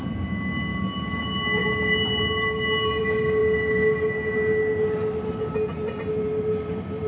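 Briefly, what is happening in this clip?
Freight cars rolling past close by: a steady rumble of steel wheels on the rail.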